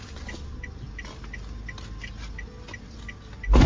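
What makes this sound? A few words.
car chime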